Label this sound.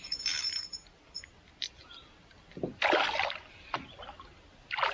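fish splashing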